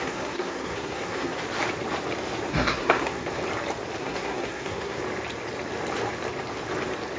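Thick tomato-based beef stew simmering and bubbling in a pan while a spoon stirs it. A few light knocks of the spoon against the pan come about one and a half and two and a half seconds in.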